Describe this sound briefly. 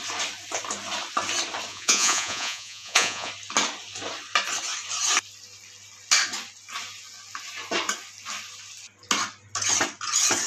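Spatula scraping and knocking against a kadai while stirring fried idli balls in thick sauce: quick, frequent scrapes and clacks for most of the time.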